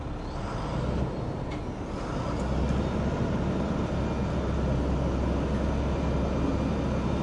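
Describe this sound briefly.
Truck's 7.6 L International DT466 six-cylinder diesel running while the hydraulic aerial boom is operated.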